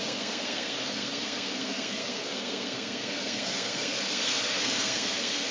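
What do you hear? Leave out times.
Oyster blade steak sizzling as it fries, a steady hiss.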